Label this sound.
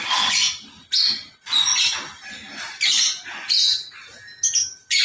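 lovebird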